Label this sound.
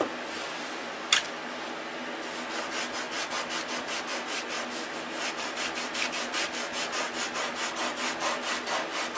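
sanding block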